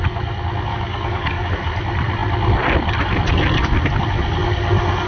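Fishing trawler's engine running steadily with a low rumble, with a few brief knocks and rustles from the catch and net on deck.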